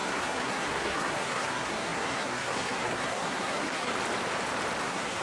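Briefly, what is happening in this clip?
Small mountain creek running over rocks and a little cascade: a steady, even rush of water.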